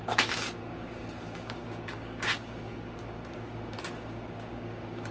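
A few light clicks and taps of hands working a foam model jet's wing against its fuselage, trying to make it line up. The loudest comes about half a second in and another about two and a half seconds in, over a steady low hum.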